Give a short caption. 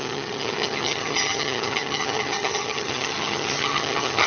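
Caterpillar hydraulic excavator's diesel engine running steadily under load while its arm works through the building, with the scraping, crunching and clatter of broken brick and debris and frequent sharper knocks.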